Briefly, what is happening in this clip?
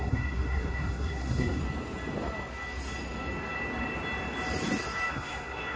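Metra bilevel commuter train pulling out along the platform.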